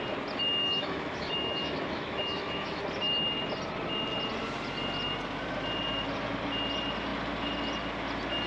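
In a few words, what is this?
reversing alarm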